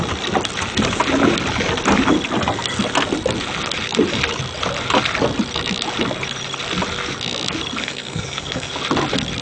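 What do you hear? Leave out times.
Small fibreglass boat rocking on open water, with irregular splashing, knocks and clicks against the hull.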